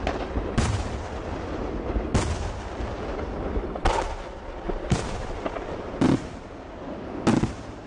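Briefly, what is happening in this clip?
Aerial firework shells bursting in a steady sequence.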